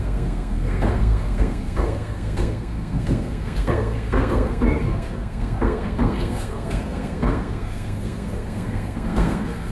Zhongzheng Rd., Xizhi Dist., New Taipei City - Traditional markets